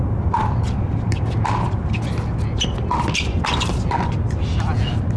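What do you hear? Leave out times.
Pickleball paddles striking a plastic pickleball in doubles rallies.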